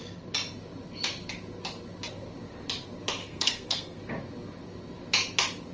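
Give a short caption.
Metal spoon clinking and scraping against a small metal loaf tin in irregular taps.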